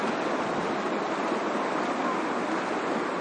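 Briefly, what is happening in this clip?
Shallow river rushing over stones in a steady, even stream of water noise.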